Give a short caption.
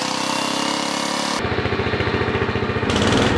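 1970 Sears Suburban SS14 lawn tractor's engine running, just started with a new ignition coil and fuel pump, while the tractor is driven away and back.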